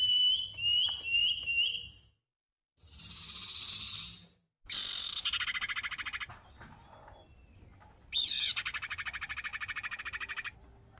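Recorded calls of a female common iora (sirpu) played as a bird lure: a falling note and four quick high chirps, a short hissing rasp, then two long, loud buzzing trills of rapid pulses.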